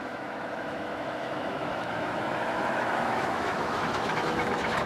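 Audi A6 estate towing a car trailer over a brick-paved road: tyre rumble and trailer rattle on the bricks, growing louder as it draws near and passes.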